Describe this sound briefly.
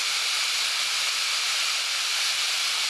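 A router running steadily at high speed, spinning an engraving bit that grinds graduation lines.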